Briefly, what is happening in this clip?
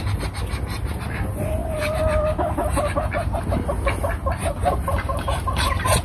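Backyard poultry calling.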